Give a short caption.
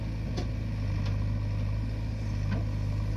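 Heavy diesel engine running steadily with a deep hum.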